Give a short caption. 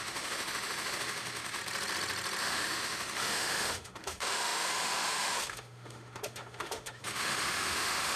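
Industrial sewing machine stitching leather boot-upper pieces. It runs fast in three stretches with short stops between, and its motor keeps up a low steady hum when the needle is not running.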